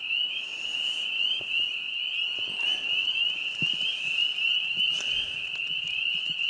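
A dense chorus of frogs calling, a steady high-pitched mass of short overlapping calls.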